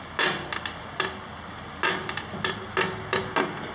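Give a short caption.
Suspension of a BOB Ibex bicycle trailer screeching each time it is worked up and down by hand.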